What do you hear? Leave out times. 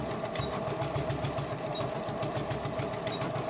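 Janome Memory Craft computerized sewing machine sewing a straight stitch through fabric, with a steady, rhythmic run of stitches.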